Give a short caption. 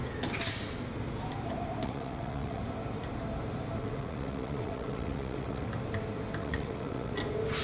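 Steel bush-press tool pieces clicking and knocking as they are fitted onto a car's rear trailing arm, with two short metal scrapes, over a steady workshop background hum.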